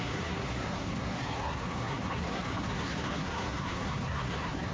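Steady wind rumble on the microphone, with many short bird calls rising and falling in the background.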